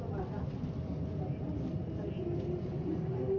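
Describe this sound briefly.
Metro train 81-553.3 heard from inside the car as it pulls out of a station.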